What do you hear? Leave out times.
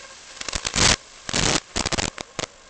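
Analog FPV video receiver static.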